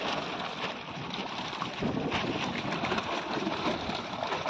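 Many fish thrashing and splashing in shallow water trapped inside a drag net pulled against the bank: a dense, continuous patter of splashes.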